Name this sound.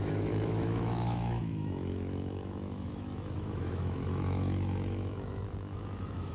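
vehicle engine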